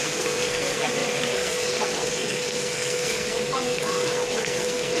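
Steady sizzling of cabbage and bamboo-shoot buns pan-frying in oil in a large round pan, with a steady hum underneath and faint voices in the background.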